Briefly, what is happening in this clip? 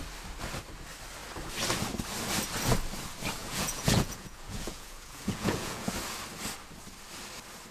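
Irregular rustling, clicks and dull knocks of objects being handled at close range.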